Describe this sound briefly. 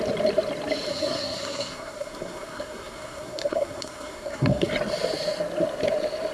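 Scuba diver's regulator breathing, recorded underwater.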